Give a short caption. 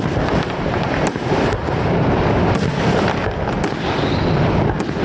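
Aerial fireworks shells bursting: a string of sharp bangs and crackles at irregular intervals, over a steady low rushing noise.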